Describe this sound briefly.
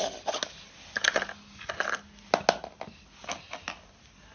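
Small plastic toys and trinkets being handled and put into a plastic bowl: irregular light clicks, taps and rustling.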